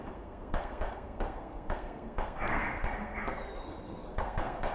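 Marker pen writing on a whiteboard: irregular sharp taps and short scratchy strokes as letters are formed, with a longer hissing stroke about two and a half seconds in.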